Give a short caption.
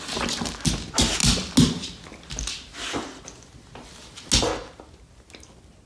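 Dog playing on a hardwood floor: nails clicking and paws thumping in quick scrabbling bursts.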